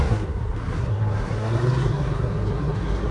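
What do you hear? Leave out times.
1981 Mack dump truck's diesel engine running as the truck drives slowly, heard from inside the cab.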